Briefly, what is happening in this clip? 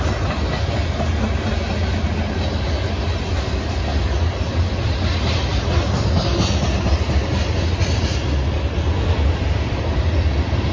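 Cars of a Union Pacific mixed freight train rolling past close by, steel wheels running on the rails in a steady loud rumble.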